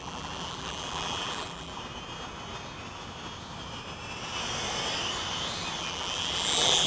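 Tarantula Spider 1505 quadcopter's propellers whining as it flies around overhead. The whine wavers in pitch and grows louder, peaking about six and a half seconds in with a brief low thump, then fades.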